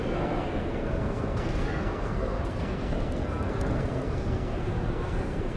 Kunsthistorisches Museum, Wien - foyer
strong wind outside, audible inside, murmur of people, walking
Wien, Austria, 10 January 2015, 12:49